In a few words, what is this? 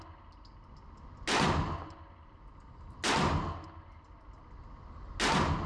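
pistol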